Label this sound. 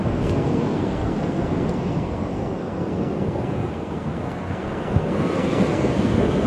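ocean waves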